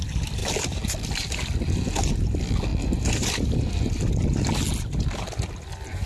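Wind buffeting the microphone as an uneven low rumble, with scattered light knocks and rustles from a fisherman pulling in a handline by hand.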